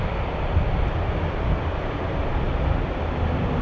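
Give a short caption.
Steady rushing of a rain-swollen, fast-flowing river, with some wind on the microphone.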